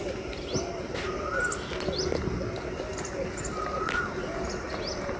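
Doves cooing over and over in short arched notes, with other birds giving rising whistled calls and high chirps. There is a single sharp click about four seconds in.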